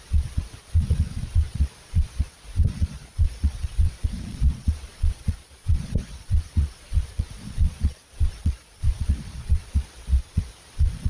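A fast human heartbeat, heard as a quick run of low thumps, about two to three a second.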